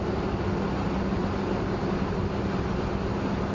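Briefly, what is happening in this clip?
Honda N-BOX Custom kei car's 660 cc turbocharged three-cylinder engine droning steadily with road and tyre noise, heard from inside the car while cruising at a constant speed on an expressway.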